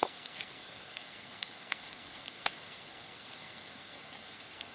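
A thin metal tool clicking and scraping against the aluminium base housing of an LED bulb as it is pried at: two knocks close together at the start, then a few single sharp ticks over the next two seconds.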